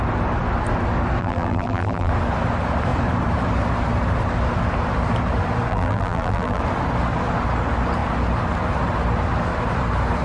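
Car driving: a steady mix of engine hum and road noise that holds even throughout.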